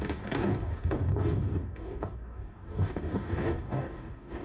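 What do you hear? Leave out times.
A large cardboard box being opened by hand: irregular scraping and rustling of cardboard flaps and plastic air-cushion packing, with a few knocks.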